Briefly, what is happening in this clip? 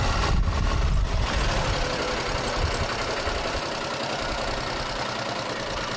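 Motorcycle riding slowly through town streets: the engine runs under steady road noise.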